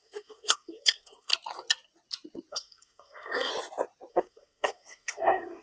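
Close-miked wet chewing of a mouthful of mughlai paratha: quick lip smacks and mouth clicks, with two longer, noisier stretches of mouth sound about three and a half and five and a half seconds in.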